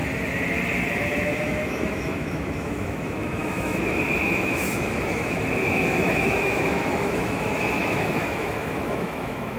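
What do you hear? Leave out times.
Metro-North M8 electric multiple-unit train pulling out of the station.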